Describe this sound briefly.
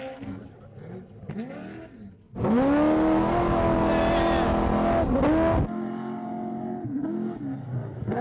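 Off-road trophy truck engine revving up and down over and over as it is driven hard round a dirt course. It holds two long stretches of loud, steady high revs, and the sound changes abruptly between them.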